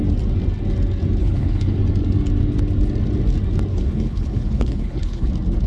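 In-cabin engine and road noise of a VW Polo's 1.0-litre turbocharged three-cylinder while driving: a steady, loud drone with no clear rise in revs.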